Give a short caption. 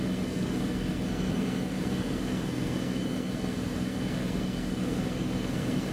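Beechcraft Bonanza's six-cylinder piston engine and propeller droning steadily in flight, heard inside the cockpit, with a thin steady high-pitched tone above the drone.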